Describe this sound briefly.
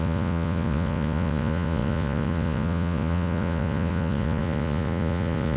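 Twin Cummins NTA-855 inline-six diesel engines of a GE 80-ton center-cab switcher locomotive screaming at steady high revs under heavy load, pulling the locomotive up a grade.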